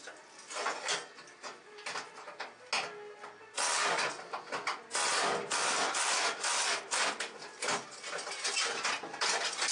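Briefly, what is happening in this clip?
A rusty, spot-welded sheet-metal panel on a 1974 Plymouth Duster being pried and wrenched loose: a rapid, irregular series of metallic scrapes and clanks as the thin steel tears free of its spot welds.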